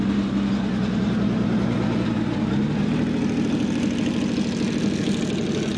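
Porsche 917K's flat-12 racing engine idling steadily.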